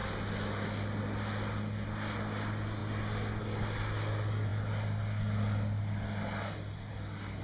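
Thrush 510 turboprop crop-dusting plane flying past with a steady low propeller drone. It grows louder to about five and a half seconds in, then fades as the plane moves away.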